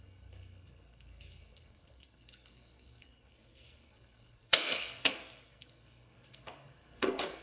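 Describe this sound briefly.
Metal clanks and clinks as a flex plate holding tool is fitted against the engine's flex plate under the car.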